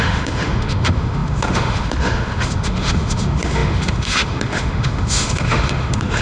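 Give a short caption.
Pickleball rally: about ten sharp pops of paddles striking a plastic pickleball back and forth, unevenly spaced, over a steady low rumble.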